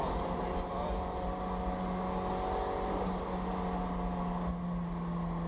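Cabin noise of a 1994 Toyota MR2 Turbo cruising at road speed: a steady drone from its turbocharged four-cylinder engine and tyres, its pitch shifting slightly about halfway.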